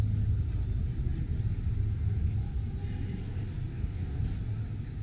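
Steady low rumble of background noise in a large indoor exhibition hall.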